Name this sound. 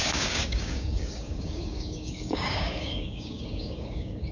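ambience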